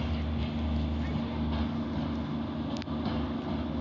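Class 143 Pacer diesel multiple unit pulling away, its underfloor diesel engines giving a steady low drone with a held tone over it. A single sharp click about three seconds in.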